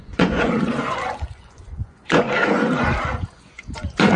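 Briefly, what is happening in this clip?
Sliced coconut and basmati rice tipped into a large aluminium pot of boiling water, splashing in a string of short bursts.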